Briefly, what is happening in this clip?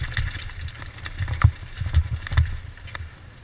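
Giant Faith 2 downhill mountain bike rattling and knocking over a rocky dirt trail at speed, with a low rumble of wind buffeting the microphone. Sharp knocks come at irregular intervals as the wheels strike rocks and ruts.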